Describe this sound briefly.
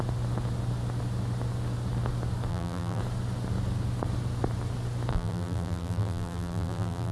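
Steady low hum and hiss of an old film soundtrack, with scattered faint clicks and crackles.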